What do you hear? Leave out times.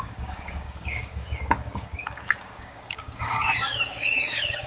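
Birds chirping in short high calls.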